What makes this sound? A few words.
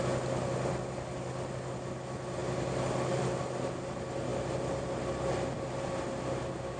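diesel locomotive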